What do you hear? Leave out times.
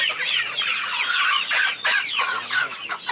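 A large flock of chickens clucking and calling all at once, a dense, continuous chatter of many overlapping short calls.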